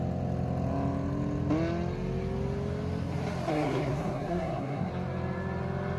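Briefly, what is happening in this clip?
Modified C6 Corvette LS3 V8 with aftermarket heads and cam accelerating hard in a roll race against a motorcycle, passing and pulling away. The engine notes climb and drop back as the vehicles go up through the gears.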